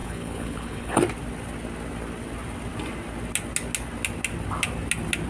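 A single knock about half a second in, then a quick run of about nine light metallic taps as a small hammer strikes the metal body of an electric fan motor during assembly, over a steady low hum.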